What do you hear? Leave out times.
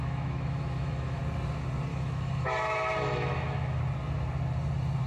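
Approaching Norfolk Southern SD70ACe diesel locomotive sounding its air horn as a chord of several tones.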